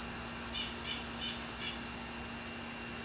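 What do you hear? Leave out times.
A steady, high-pitched chorus of insects that drones without a break.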